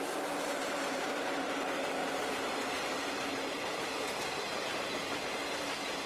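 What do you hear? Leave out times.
A JR Freight EF66 100-series electric locomotive passes hauling a long container freight train.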